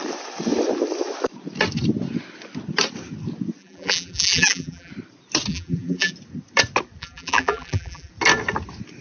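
Small hand axe chopping thin wooden branches: about a dozen sharp, separate chops at an uneven pace, starting about one and a half seconds in.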